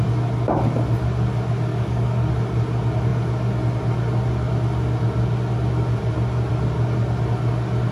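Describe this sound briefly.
Steady low hum of a fan running.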